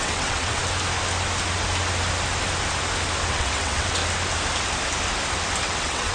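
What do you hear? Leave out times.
Steady rain falling on grass, an even hiss with fine drop ticks.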